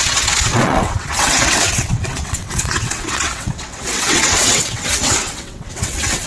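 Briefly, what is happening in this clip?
Clear plastic packaging crinkling and rustling, with cloth being handled, as a folded suit is unwrapped from its bag; an uneven run of rustles with no steady rhythm.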